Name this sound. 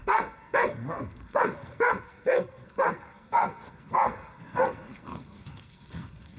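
dog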